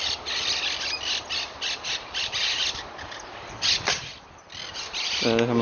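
A flock of parakeets squawking in quick, overlapping calls, then a single sharp crack of a .25 calibre air rifle shot about four seconds in. A man's voice comes in near the end.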